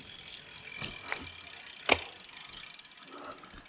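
Bicycle rolling slowly and quietly, with faint freewheel ticking near the end and a single sharp knock about two seconds in.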